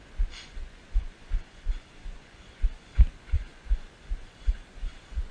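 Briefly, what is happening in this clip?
A runner's footfalls.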